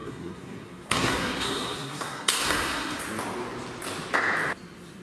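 Table tennis rally: the celluloid ball clicking off bats and table. About a second in a sudden loud noise fills the hall as the point ends, surging twice more before it cuts off shortly before the end.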